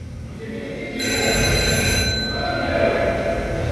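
A ringing sound made of several steady high tones enters about a second in and holds, over a low rumble that swells at the same moment.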